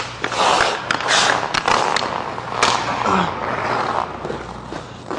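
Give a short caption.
Hockey skates carving and scraping across rink ice in long hissing stretches, punctuated by sharp clacks of a Bauer Nexus League stick on the puck.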